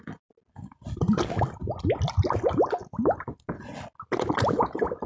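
A bottle being filled by holding it under river water: air escapes from its neck in a fast, irregular run of glugs and plops, starting about half a second in.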